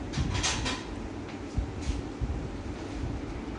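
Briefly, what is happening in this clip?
Soft kitchen handling noises: light rustles and knocks.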